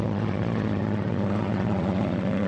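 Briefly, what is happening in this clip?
Supermarine Spitfire's piston engine flying past overhead. The engine note rises in loudness.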